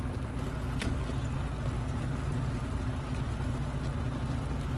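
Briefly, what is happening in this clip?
Steady low rumble and hum from the stove where a pot of corn has been boiling.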